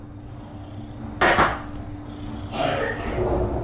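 Household clatter: a sharp double knock about one and a half seconds in, then a longer rattling, scraping noise about three seconds in.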